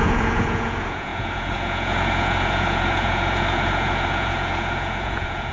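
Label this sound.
combine harvester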